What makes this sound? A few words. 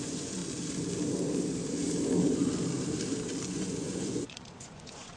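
grill sizzle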